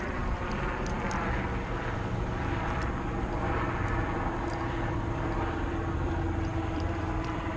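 Steady engine drone with several even tones, holding level throughout, with a few faint light clicks of metal hooks being handled with forceps.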